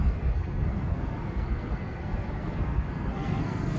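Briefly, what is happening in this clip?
Road and engine noise heard inside a moving car's cabin: a steady low rumble.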